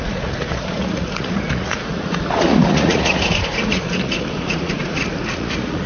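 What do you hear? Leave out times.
Okuma Komodo SS baitcasting reel being cranked on a retrieve over steady wind noise on the microphone.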